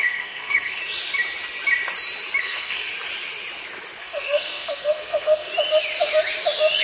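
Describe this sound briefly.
Birds chirping and calling: runs of quick short chirps and falling calls, with a fast series of lower pulsed notes.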